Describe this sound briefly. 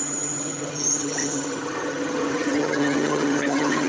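Metal lathe turning a steel workpiece: the cutting tool gives a steady high-pitched squeal over the lathe's hum, and the pitch steps to a new note a few times as the cut changes.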